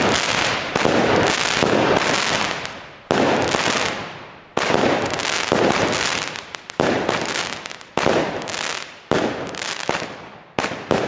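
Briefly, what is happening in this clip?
Sunburn two-stage gold fireworks battery firing shot after shot.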